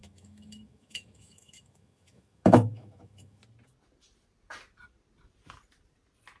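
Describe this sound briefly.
Handling noises of loudspeaker drivers.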